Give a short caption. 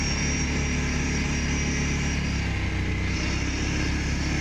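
Quad (ATV) engine running steadily under way.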